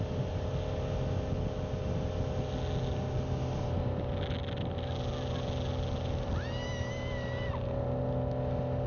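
Motorboat engine running steadily while towing a tube, over wind and wake-water noise. About six seconds in, a brief high-pitched cry rises and holds for about a second.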